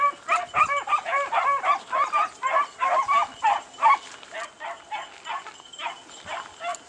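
A pack of beagles baying together while running a track through brush: many overlapping short yelps come thick and fast for about four seconds, then thin out to scattered calls.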